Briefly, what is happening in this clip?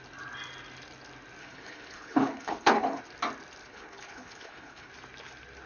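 Wooden ladle stirring thick, simmering chilli pickle in a pan, knocking against the pan now and then over a faint steady sizzle.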